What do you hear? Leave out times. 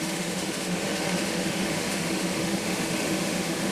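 Coffee roaster's cooling tray running.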